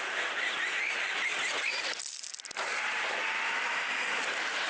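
Radio-controlled car driving over loose gravel, a dense gritty noise from its tyres and motor that cuts out briefly about two seconds in.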